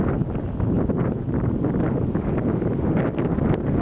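Wind buffeting the microphone in a low, uneven rumble, with a few short clicks near the end.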